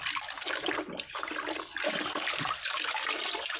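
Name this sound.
water splashing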